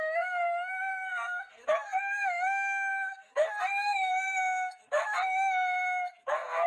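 Husky howling: a string of long howls, each about a second and a half, held at a steady pitch with short breaks between them.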